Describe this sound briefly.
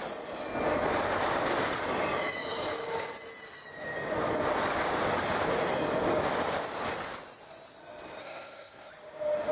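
Autorack freight cars rolling past at close range: a steady rumble and rattle of steel wheels on the rails, with short high wheel squeals coming and going.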